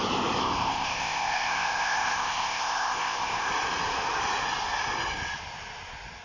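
Passenger train coaches running past at speed: a steady rush of wheels on rail with a few steady tones above it. The rush drops off about five seconds in as the last coach clears, leaving a fading rumble.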